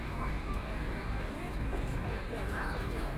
Gongming St., Tamsui Dist. - walking in the Street
Rain inundated the streets, Walking in the night market, Binaural recordings, Sony PCM D50 + Soundman OKM II